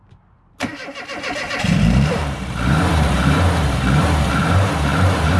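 Car engine starting: a click about half a second in, a second or so of cranking, then the engine catches and runs, its pitch rising and falling in a steady rhythm.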